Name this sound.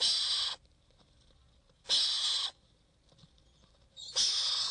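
lory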